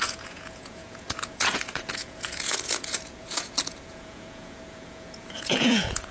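Metal keys clinking and jangling as they are worked onto the stiff metal rings of a key case, in a handful of separate light clicks. A short louder noise with a falling pitch comes about five and a half seconds in.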